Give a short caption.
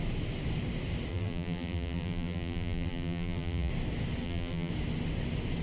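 Cicadas singing in a steady chorus over a constant low rumble.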